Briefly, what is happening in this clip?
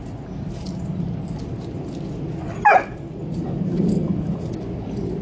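Black Labrador barking at a gecko hidden in a woodpile.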